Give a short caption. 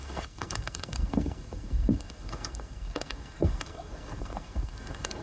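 Scattered small clicks and knocks of a wood-burning cookstove being tended.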